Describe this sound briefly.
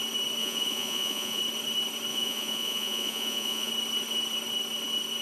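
Electric food processor fitted with its dough blade, running steadily as it mixes flour into cookie dough. It spins up quickly to a very loud, high-pitched whine and holds that speed.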